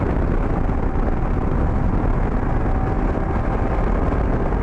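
Loud, steady wind rumble on the microphone over the motorcycle's engine and road noise while riding at speed.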